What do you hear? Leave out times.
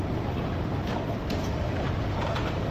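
Steady workshop noise with a low hum, and a few scattered metallic clinks of tools and parts being handled at a truck's front wheel hub.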